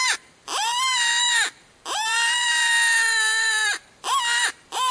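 Predator call sounding a series of drawn-out, steady-pitched wailing cries that rise at the start and drop away at the end, the longest lasting about two seconds, then two short cries near the end, used to lure in a coyote.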